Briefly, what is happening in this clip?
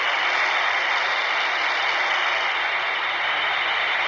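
Baofeng UV-5R handheld radio hissing with steady FM static from its speaker, squelch open on 145.800 MHz with no voice coming through from the ISS downlink. Faint wavering whistles ride on the hiss.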